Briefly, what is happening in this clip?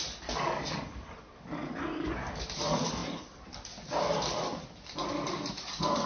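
A Rottweiler puppy and a Maltese cross growling and barking in irregular short bursts as they play tug-of-war over a toy.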